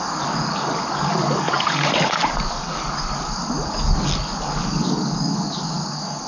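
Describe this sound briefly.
Insects chirring steadily in a high continuous drone.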